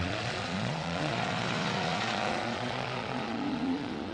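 Two drag-racing cars, a 1930s coupe and a dragster, launching off the line and accelerating hard down the strip. Their engine pitch rises in several steps as they pull away, and the sound begins to fade near the end.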